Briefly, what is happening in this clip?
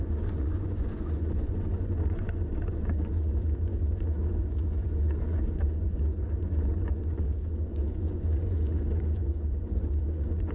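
Steady loud rumble of wind buffeting the microphone on a bicycle descent, with rolling tyre and road noise underneath.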